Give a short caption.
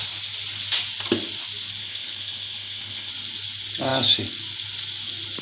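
Salt cod and chopped onion frying in a non-stick pan: a steady sizzle over a low steady hum.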